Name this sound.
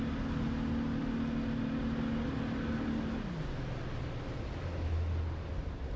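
boat engine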